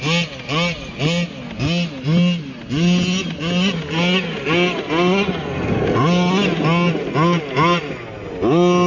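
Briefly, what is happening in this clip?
Losi MTXL 1/5-scale monster truck's two-stroke petrol engine running.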